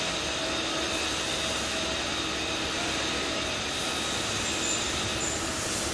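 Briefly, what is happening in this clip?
CNC turn-mill machine (DMG Mori NTX2000) running: a steady mechanical hum with several held tones.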